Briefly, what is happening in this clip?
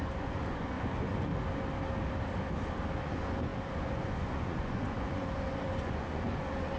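Running noise inside a JR East E231-series suburban train car refitted with Hitachi IGBT-VVVF traction equipment, travelling steadily between stations: a continuous rumble of wheels on rail with a steady hum that fades in and out.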